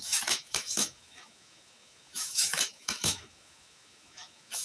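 Magic: The Gathering cards sliding against each other and snapping as they are flipped from the front of a hand-held stack to the back. The sound comes in three short bursts of soft rubbing and sharp clicks, about two seconds apart.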